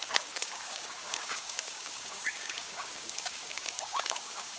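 Ducklings pattering and ticking faintly, with a few short rising peeps in the second half.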